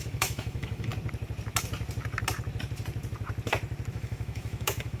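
An engine idling nearby with a steady low throb, and about five sharp snaps and cracks of branches being broken and pulled off a fallen tree.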